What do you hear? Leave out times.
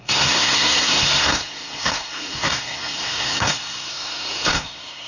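Workbench assembly sounds.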